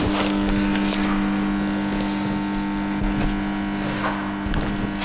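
A steady hum, with scattered clicks and knocks over it, the loudest knock near the end.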